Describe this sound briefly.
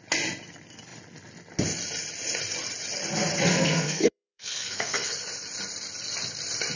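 Apple pieces simmering in thick sugar syrup in a steel kadhai, bubbling and sizzling as the syrup cooks down toward thickness for apple murabba.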